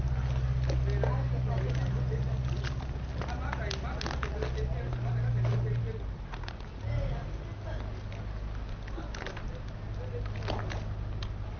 Tide, Quayside, Small pier
Zoom H6 + Rode NT4
Penghu County, Baisha Township, 22 October 2014